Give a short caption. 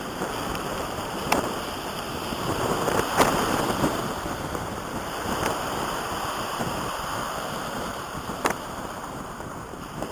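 Small waves breaking and washing up a pebble shingle beach.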